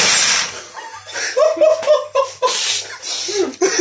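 A brief loud burst of noise at the start, then two men laughing in short chuckling bursts.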